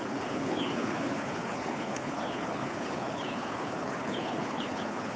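Blizzard wind blowing steadily, with short high chirps from a small bird several times through it.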